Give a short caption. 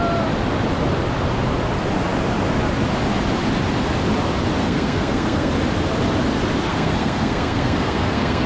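Waterfall rushing in a loud, steady wash of falling water.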